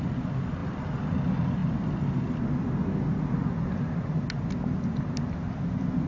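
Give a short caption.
A steady, loud, low roaring rumble from the night sky, picked up by a camcorder microphone, of unexplained origin; it might have been a jet afterburner.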